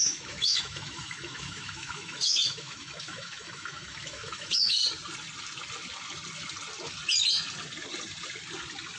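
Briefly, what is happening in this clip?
Pond water churning and splashing as redtail catfish take food at the surface.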